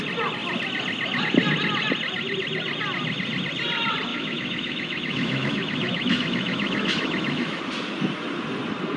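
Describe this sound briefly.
An alarm ringing with a fast, even pulse over street noise and voices.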